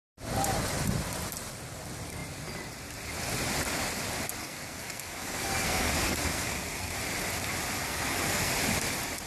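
Heavy rain mixed with hail pelting the street: a dense hiss full of small ticks of stones striking hard surfaces, swelling and easing in waves.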